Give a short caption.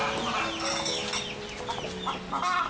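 Chickens clucking, with sharp clicks and scrapes of utensils on a metal tray while passion fruit pulp is scooped out.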